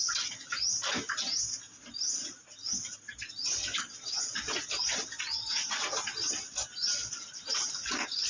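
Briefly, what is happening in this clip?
Young pigs snuffling and grunting as they root about a concrete pen.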